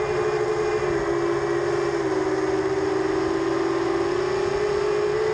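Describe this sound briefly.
Brushless motors and propellers of an FPV racing quadcopter (BrotherHobby Returner R5 2306 2650kv motors) whining in flight, heard on the onboard camera with wind noise.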